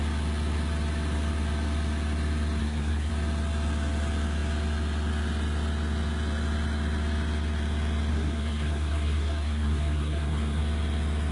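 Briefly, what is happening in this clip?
Loud, unchanging engine drone: a strong low hum with steady tones above it.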